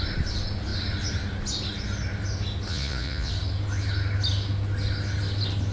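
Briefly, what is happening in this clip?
Many small birds chirping busily.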